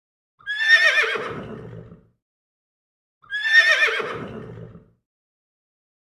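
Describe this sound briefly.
Animal calls.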